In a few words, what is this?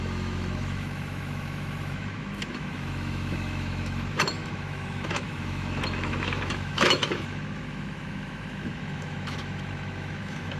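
excavator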